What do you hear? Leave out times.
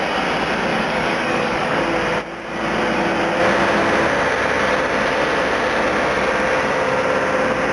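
Diesel engines of construction machinery, an excavator and a wheel loader, running with a steady drone.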